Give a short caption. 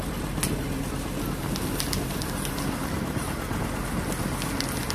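Fishing boat's engine running steadily underway, with water rushing along the hull and a few faint clicks.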